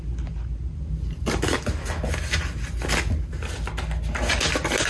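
Paper dollar bills rustling and flicking as they are sorted and counted by hand, in a few short bursts with quiet between.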